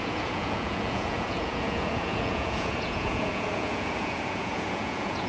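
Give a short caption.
A heavy vehicle running.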